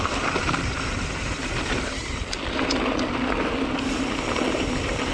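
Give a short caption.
Mountain bike riding noise: wind rushing over the microphone with a steady low rumble, and a hum from the knobby tyres rolling on the trail that swells and fades.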